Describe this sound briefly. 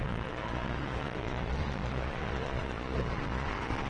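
Steady rush of wind buffeting the microphone and tyre noise on asphalt from a Xiaomi Mi Pro 2 electric scooter riding along a city road.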